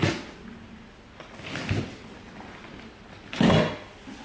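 Cardboard box being opened: its tape slit with a knife and its flaps pulled back, making four short scraping, rustling sounds, the loudest about three seconds in.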